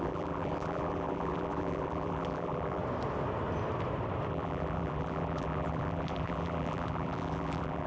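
Steady rumble of city road traffic, with a few short high ticks, two of them close together about two-thirds of the way in.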